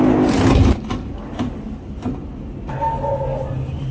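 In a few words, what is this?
dishwasher rack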